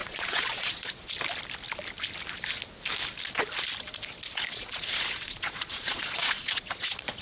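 Boots sloshing and scuffing in a shallow muddy puddle to wash the mud off: a run of irregular small splashes and swishes of water.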